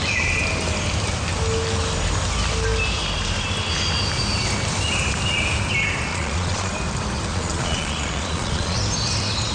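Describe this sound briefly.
Outdoor ambience: birds singing off and on over a steady low rumble.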